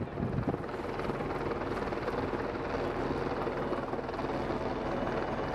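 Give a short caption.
Steady engine drone: several motors running together, with a cluster of pitched tones over a continuous rumble that barely changes in loudness.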